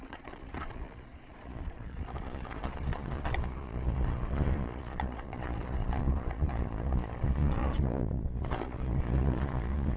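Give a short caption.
Wind buffeting the microphone of a mountain biker's action camera, mixed with the rumble and rattle of the bike rolling fast over a dirt trail.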